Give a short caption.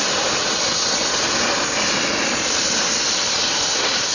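A 15-inch-gauge steam locomotive's whistle gives one long blast, rising slightly in pitch.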